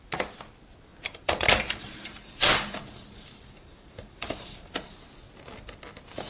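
Plastic paper trimmer being used to score cardstock: the carriage and clear rail rubbing and clicking, with a short scrape about one and a half seconds in and a single sharp snap a little under three seconds in, then scattered light clicks.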